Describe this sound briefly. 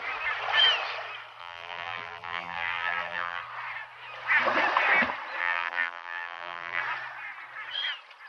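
A flock of geese calling in flight, a dense busy chatter of many birds, with two short breaks.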